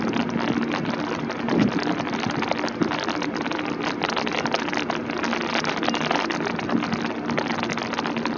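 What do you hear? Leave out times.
Rain falling steadily, with a dense patter of individual drops close by, over a steady low hum.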